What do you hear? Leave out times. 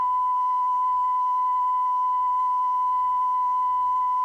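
Television test tone.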